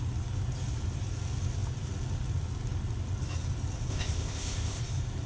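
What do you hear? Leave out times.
Seared scallops being lifted out of a hot cast iron skillet with metal tongs: faint sizzling oil and a few light clicks of the tongs, over a steady low rumble.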